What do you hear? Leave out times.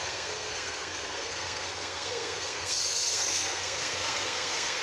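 Steady rumble of a freight train of tank wagons rolling past on the adjacent track.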